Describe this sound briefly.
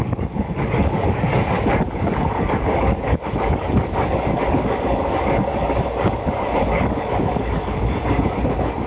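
Indian Railways express train running, heard from a coach window: a steady rumble and rattle of wheels on the track.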